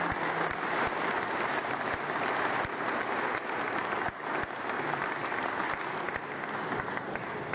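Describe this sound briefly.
An indoor audience applauding.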